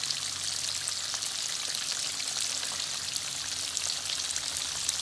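Small whole fish deep-frying in hot oil in a wok: a steady, dense sizzle full of fine crackles and pops. A faint low hum runs underneath.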